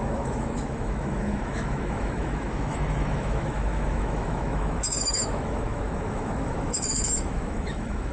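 Rainbow lorikeets calling: two brief high chirps, then two loud, shrill screeches of about half a second each, a couple of seconds apart.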